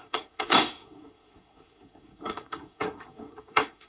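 Hard plastic toy parts knocking and clicking as window pieces are handled and fitted onto a plastic toy camper: one sharp, loud knock under a second in, then a cluster of lighter clicks and taps later on.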